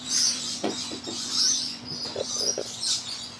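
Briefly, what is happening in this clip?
Birds chirping over the steady hum of an air-conditioning unit, with knocks and crinkling plastic wrap as the boxed electric scooter is handled and lifted out.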